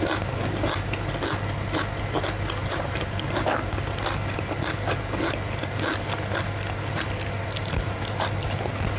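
A person chewing a mouthful of blanched sea kale stems and rice at close range: crunching strokes in an even rhythm, a little under two a second.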